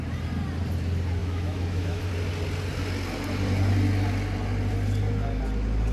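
Steady low mechanical hum from a printing machine, swelling a little about halfway through, with a man's voice faint over it.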